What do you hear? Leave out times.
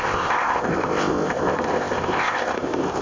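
Skateboard wheels rolling over concrete and asphalt, with sharp clacks scattered throughout as boards are popped and land on tricks.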